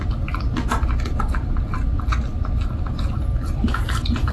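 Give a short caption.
A Jindo dog chewing a dried elephant-fish treat, with irregular crunches and clicks of its teeth over a low steady hum.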